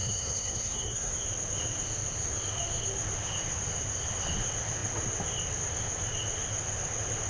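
Crickets chirping faintly: a steady high trill with a softer pulsing chirp beneath it, otherwise near silence.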